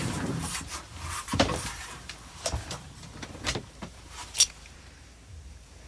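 Close handling noise: rustling and several sharp knocks and clicks, the loudest a little before four and a half seconds in, then a quiet room hiss.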